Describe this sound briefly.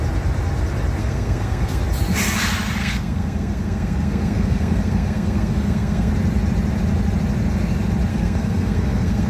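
Diesel locomotive idling with a steady low rumble.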